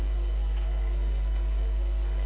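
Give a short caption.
Steady electrical mains hum: a constant low buzz with a ladder of steady overtones at an unchanging level.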